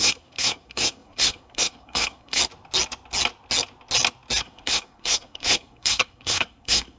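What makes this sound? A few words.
ratchet wrench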